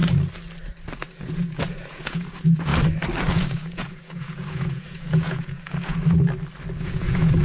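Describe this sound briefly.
Mountain bike riding down a rocky dirt trail.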